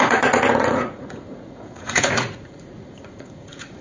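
Rapid plastic clicking and rattling from a VTech construction site toy set for about a second, then a shorter burst about two seconds in.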